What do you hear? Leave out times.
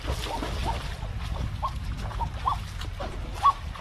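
Water splashing and sloshing as someone wades and strikes at a shallow stream.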